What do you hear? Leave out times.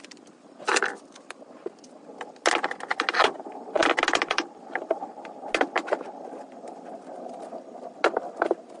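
Scattered clicks, taps and light scraping from hands handling tools and wooden handle scales.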